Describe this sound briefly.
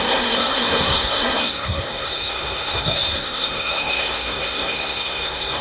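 Sawmill machinery running.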